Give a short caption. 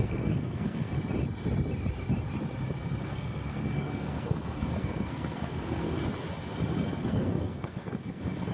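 Motorcycle riding at speed: heavy wind buffeting on the microphone over a steady engine drone and road noise.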